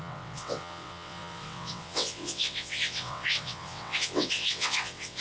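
Fennel seeds and bay leaves crackling and popping in hot oil in an iron kadai while being tempered, with scattered sharp pops that come thicker in the second half. A low steady hum sounds twice in the first part.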